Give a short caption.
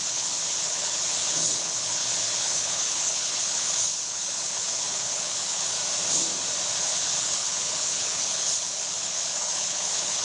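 Compressed-air spray gun hissing steadily as it sprays a coat of lacquer onto a wooden door.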